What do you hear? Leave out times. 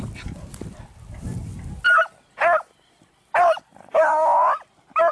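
Beagle pups barking on a rabbit's scent.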